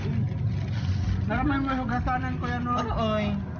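People's voices talking at the table, with a stretch of speech from a little before the middle to near the end, over a steady low background rumble.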